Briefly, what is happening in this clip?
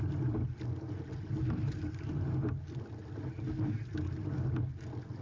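Water rushing along the hull of a sculling boat.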